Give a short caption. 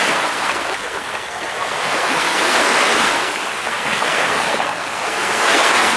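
Small waves of the Baltic Sea washing onto a sandy beach.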